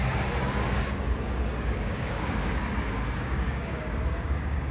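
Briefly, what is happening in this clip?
Steady rumble of road traffic, with a siren wailing underneath.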